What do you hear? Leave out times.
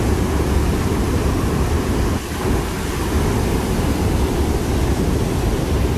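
Floodwater pouring through a dam's open spillway gates.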